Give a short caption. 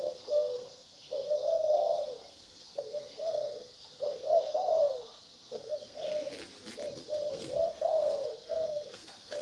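Birds calling: short low notes in quick succession, over and over.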